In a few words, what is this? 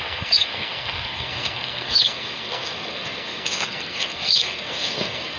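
bird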